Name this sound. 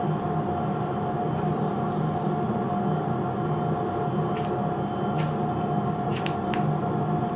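hum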